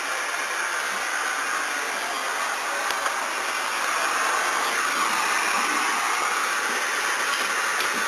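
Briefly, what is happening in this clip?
Canister vacuum cleaner running steadily with its hose and nozzle lying on the floor, an even motor-and-suction noise.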